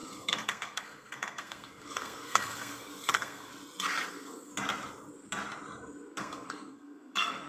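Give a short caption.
A spoon stirring pumpkin seeds in a metal pan.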